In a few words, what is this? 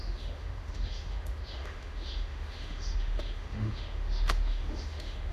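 bird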